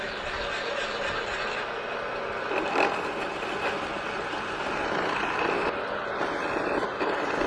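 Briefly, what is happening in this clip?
Milling machine spindle running slowly with a seven-eighths-inch drill bit cutting a shallow countersink into a metal die. There are a few short handling sounds first.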